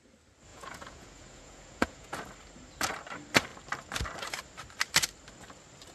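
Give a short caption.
Machete chopping into bamboo.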